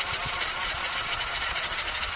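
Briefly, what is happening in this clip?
Small electric motor and gears of a radio-controlled scale car whining steadily while it drives, with tyres rattling over a rough concrete path.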